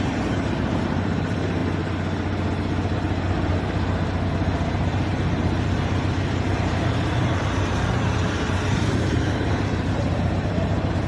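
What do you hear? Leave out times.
Industrial electric roaster running, with grain in its drum: a steady machine hum under a continuous, even noise that holds level without a break.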